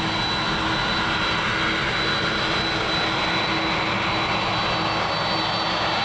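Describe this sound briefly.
A Boeing 767-200ER's GE CF6 turbofan engines running at taxi power: a steady rushing hum with a high, steady whine.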